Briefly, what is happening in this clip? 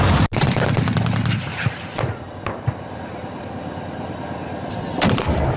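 Military range sounds.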